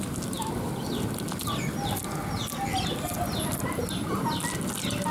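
Chickens clucking, mixed with many short, high, falling chirps.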